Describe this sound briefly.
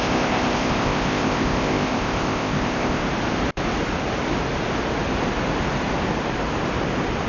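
Steady rush of a whitewater creek cascading over boulders into a pool, broken by four momentary dropouts.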